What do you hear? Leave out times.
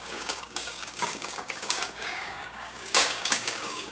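Cardboard takeout chicken box and its paper lining being opened slowly, crinkling and rustling in many small crackles.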